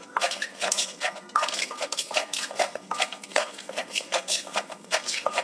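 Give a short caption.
Wooden pestle pounding shredded papaya salad in a clay mortar, with a metal spoon clinking and scraping against the mortar as the ingredients are turned.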